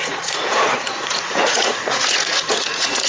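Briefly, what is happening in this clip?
A bloodhound crunching and chewing crushed ice from a stainless steel bowl: a dense, irregular run of crisp crunches.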